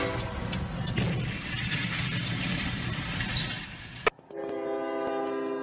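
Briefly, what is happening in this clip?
Freight locomotive air horn blowing a steady chord over loud rumbling and crashing noise as the train plows through a semi-trailer at a crossing.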